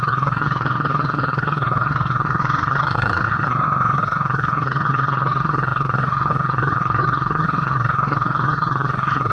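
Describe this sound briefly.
Engine of a motorised outrigger boat (bangka) running under way.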